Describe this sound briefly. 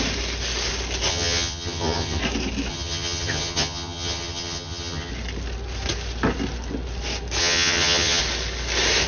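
Thin plastic bag crinkling and rustling in irregular swells as green pepper strips are gathered into it and the bag is handled.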